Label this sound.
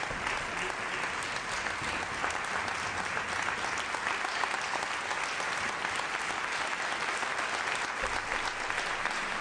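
applause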